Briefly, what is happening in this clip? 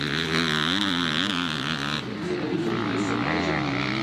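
Enduro dirt bike engines revving hard, pitch rising and falling with throttle and gear changes.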